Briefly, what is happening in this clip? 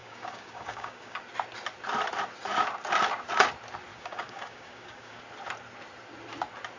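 A Usha Wonder Stitch electric sewing machine stitching in three short runs.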